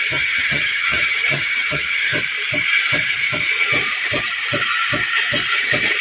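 Krups fully automatic coffee machine blowing steam from its milk spout: a steady hiss with a low pulsing about three times a second. No milk is drawn up, because the milk line is closed. Near the end a louder steady hum cuts in.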